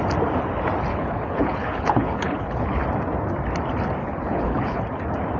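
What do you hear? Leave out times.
Steady wash of wind and sea water against a small boat's hull on choppy open sea, with a few light knocks and ticks scattered through it.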